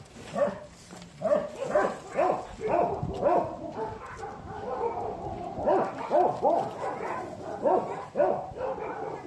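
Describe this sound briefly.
A dog giving many short yips and whines in quick runs.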